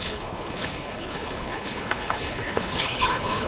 Serralves, Serralves Foundation-Porto, garden ambient
Serralves Foundation garden, porto, people talking, walking, birds, kids
Oporto, Portugal, 13 June 2011